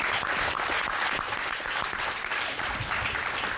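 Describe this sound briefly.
Applause.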